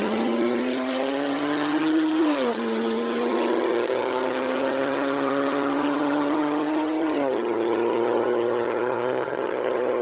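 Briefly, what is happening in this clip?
Single-turbo BMW 335i's 3.0-litre turbocharged inline-six launching and accelerating hard down a drag strip.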